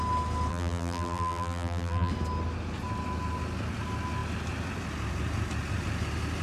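Propane forklift's warning beeper sounding about once a second over the low running of its engine; the beeping stops about four seconds in.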